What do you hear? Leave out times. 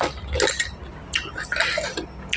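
Close-miked chewing and crunching of a mouthful of papaya salad with fresh greens.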